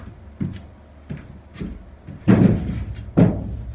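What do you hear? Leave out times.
Timber battens being handled inside a steel narrowboat shell: a run of irregular hollow knocks and thuds.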